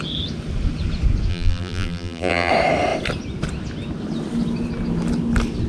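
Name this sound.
birds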